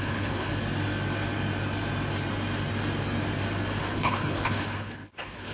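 Steady low machine hum with two short sharp clicks about four seconds in, cut off abruptly a little before the end.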